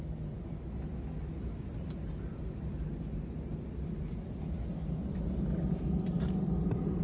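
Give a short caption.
Steady low rumble of an airliner cabin as the jet taxis on the ground after landing, with a few faint clicks.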